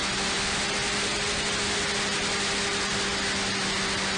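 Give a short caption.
Electric 1160kv motor and propeller of an RC P-51D Mustang model, heard close up from an onboard camera, droning at a nearly steady pitch that wavers slightly with throttle, over a constant loud rush of air noise.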